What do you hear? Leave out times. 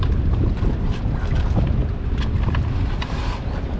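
Wind buffeting the microphone with a steady low rumble, broken by a few short knocks and rustles as a rolled sail is handled and lowered into an inflatable dinghy.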